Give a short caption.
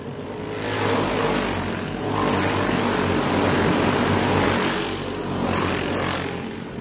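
A pack of racing karts passes close by on a dirt oval, their small engines running at speed.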